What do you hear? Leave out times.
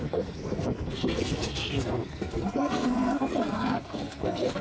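Growling from a lion grappling with a wildebeest, over scuffling noise. The growls come in two stretches.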